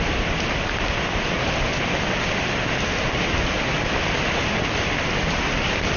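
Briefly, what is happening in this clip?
Steady rain falling, an even hiss sprinkled with sharp individual drop hits.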